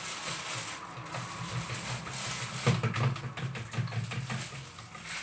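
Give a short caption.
Metal spoon stirring yeast and milk in a plastic bowl: faint scraping and light taps against the bowl, over a steady background hiss and a low hum.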